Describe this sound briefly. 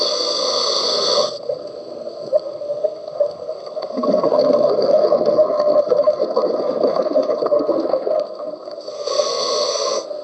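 Scuba diver breathing through a regulator underwater.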